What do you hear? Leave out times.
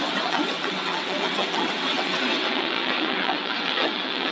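Puffed-snack extrusion production line running: steady machinery hum with a dense, continuous clatter and hiss.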